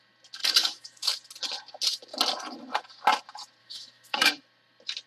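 Packaging being handled: a clear cellophane packet crinkling, then a small cardboard box of plastic trays and pens being opened and moved, heard as a string of short crinkles and light clicks.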